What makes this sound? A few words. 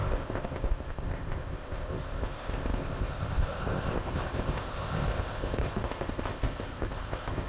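motorcycle engine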